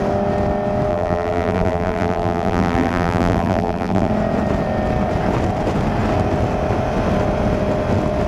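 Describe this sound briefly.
Motorcycle engine running at highway speed under heavy wind rush on the helmet microphone.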